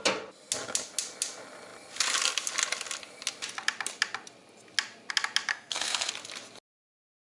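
A ringing metal clank from a thin aluminium pot, then a run of quick clicks, rattles and plastic crinkling as dry soba noodles are pulled from their package and measured into a ceramic bowl. It stops abruptly near the end.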